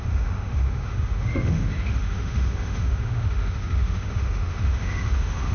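Passenger train rolling along, heard from an open window of one of its coaches: a steady rumble of wheels on track, with wind buffeting the microphone.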